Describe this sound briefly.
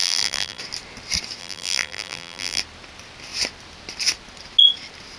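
Foil wrappers of Yu-Gi-Oh Code of the Duelist booster packs crinkling and tearing as the packs are opened, with light clicks of cards being handled in between.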